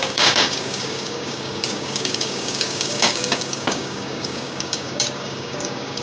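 Beaten egg omelette sizzling in oil in a square nonstick pan as metal chopsticks lift and roll it. A few sharp clicks of the chopsticks against the pan sound near the start and again around the middle.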